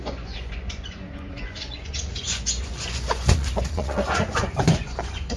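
Aseel chickens stirring on straw bedding: a run of rustles and wing flutters that gets busier and louder in the second half, with a few soft clucks.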